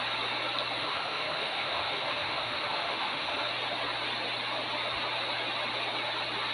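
Steady, unchanging background hiss with a low hum underneath.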